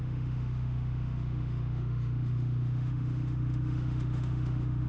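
A vehicle engine running steadily at an even speed, a low drone that grows slightly louder about two and a half seconds in.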